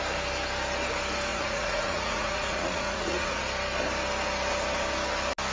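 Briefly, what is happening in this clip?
13-horsepower high-pressure sewer jetter running steadily, its engine and pump droning without a break.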